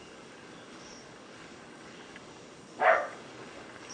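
A house cat gives one short meow about three seconds in, over faint room noise.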